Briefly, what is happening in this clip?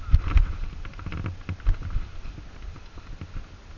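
Mountain bike descending a rough dirt singletrack: an irregular clatter of chain and frame with knocks over bumps, over a low rumble of tyres and wind.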